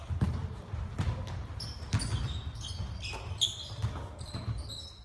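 Basketball game on a hardwood gym floor: sneakers squeaking in short high chirps and a ball bouncing, with players' running footsteps thudding on the court.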